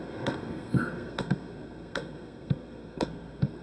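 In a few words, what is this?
clicking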